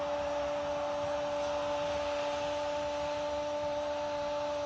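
A steady, unchanging pitched hum over a wash of stadium crowd noise in a football broadcast.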